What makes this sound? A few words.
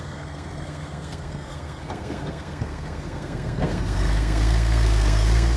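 backhoe loader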